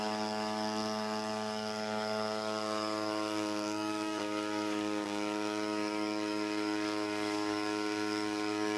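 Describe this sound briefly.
Engine and rotor of a homemade manned crop-spraying rotorcraft in flight, a loud, steady drone with a clear, even pitch that dips briefly a few times.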